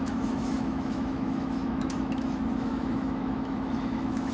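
A steady low hum over even background noise, with a few faint light ticks about two seconds in.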